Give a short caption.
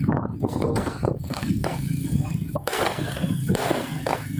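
Firecrackers going off in sharp bangs at irregular moments, over the steady running of motorcycle engines.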